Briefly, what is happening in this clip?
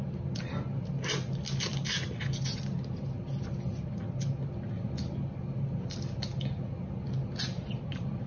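Close-up eating sounds of a seafood boil: shellfish shells being cracked and picked with the fingers.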